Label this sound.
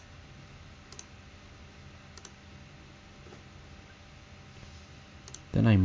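computer mouse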